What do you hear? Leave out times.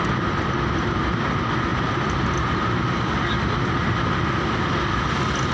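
Steady road and engine noise of a moving car heard from inside the cabin while driving through a road tunnel, with a constant high hum running through it.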